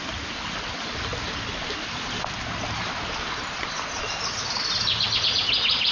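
A songbird singing a fast run of high repeated notes that ends in a couple of quick falling slurs, over the steady rush of a small forest brook. A single sharp click sounds a little under two and a half seconds in.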